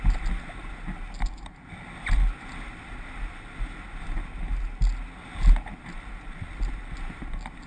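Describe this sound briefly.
Mountain bike ridden fast downhill on a dirt trail, heard from a helmet camera: wind buffeting the microphone over an uneven rumble and rattle of tyres and frame on the rough ground.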